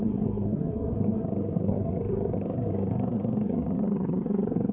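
Heavy dump truck's diesel engine pulling under load, heard from inside the cab: a loud, steady drone at a constant pitch.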